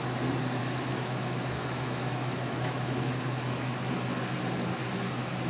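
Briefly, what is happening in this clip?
Vintage Otis traction elevator car in motion, a steady low hum inside the car.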